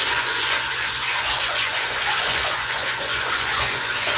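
Water running from a tap in a steady rush that starts suddenly and dies away near the end.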